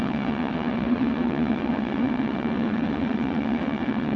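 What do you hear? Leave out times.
Freight train hauled by an FS E652 electric locomotive passing close by, a long string of hopper and empty flat wagons rolling over the rails with a steady rumble and rattle.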